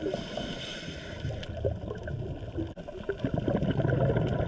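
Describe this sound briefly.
Scuba diver breathing through a regulator underwater: four short hissing inhalations, with longer low bubbling rumbles of exhaled air between them.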